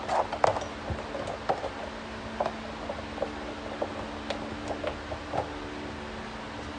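Handling noise: light knocks and clicks of objects being lifted and moved, a cluster about half a second in, then scattered taps, over a faint steady hum.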